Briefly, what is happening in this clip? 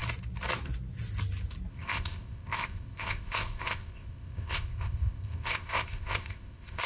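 Rubik's cube being turned by hand: fast runs of dry plastic clicks as the layers snap round, in bursts broken by short pauses.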